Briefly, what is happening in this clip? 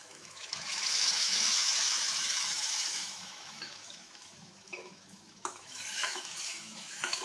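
Water poured into a hot steel pot of frying ice apple curry.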